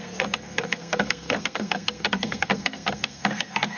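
Knapsack sprayer's small pump running, a rapid uneven clicking over a low hum, as the chemical in the tank is being mixed.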